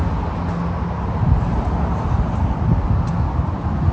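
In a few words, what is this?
ambient noise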